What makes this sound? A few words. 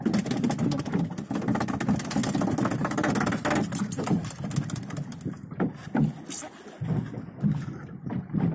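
clothing rustle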